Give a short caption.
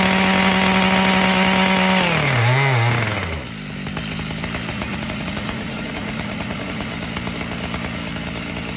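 Two-stroke chainsaw on a chainsaw mill running at full throttle, ripping lengthwise through a sycamore log.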